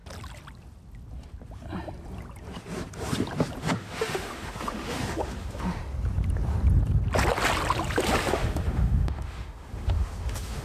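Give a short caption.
Water splashing and sloshing against a small inflatable boat as a large wels catfish thrashes at the surface while it is gripped by the jaw and landed by hand.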